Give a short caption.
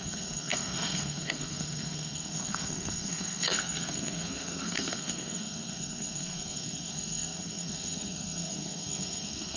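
A steady high-pitched insect chorus.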